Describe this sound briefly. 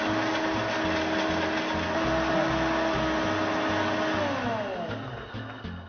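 Orpat 1200 W mixer grinder running at full speed, grinding coconut in its stainless steel jar: a loud, steady high whine.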